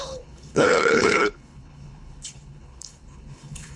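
A man's loud burp, lasting under a second, about a second in, followed by faint small clicks.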